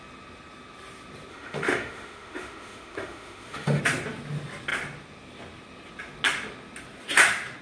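Metal ceiling air-vent grille being handled and worked loose by hand: a handful of short clacks and scrapes, about one a second, the loudest near the end.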